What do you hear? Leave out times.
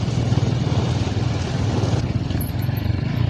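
Motorcycle engine running steadily while riding along a dirt road, heard from on the bike.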